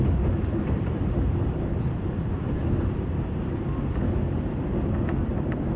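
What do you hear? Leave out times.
Steady running noise of a diesel railcar heard from inside the cabin: the underfloor engine and wheels on rail as the train travels at speed.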